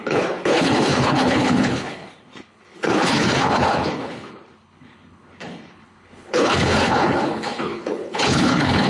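The 1970 Evinrude Skeeter 440's opposed twin two-stroke engine being pull-started four times. Each pull gives a loud burst of over a second as the engine cranks and sputters on hand-injected fuel, then dies without staying running.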